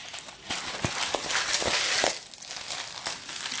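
A folded diamond painting canvas with its clear plastic protective film being unfolded by hand, the film crinkling and crackling. The crinkling is loudest from about one to two seconds in, then eases.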